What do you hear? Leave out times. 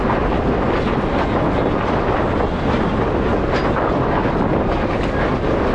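Sailboat under way: a steady rush of wind and water past the hull, with the clicking of a cockpit sheet winch as it is cranked and a line is hauled.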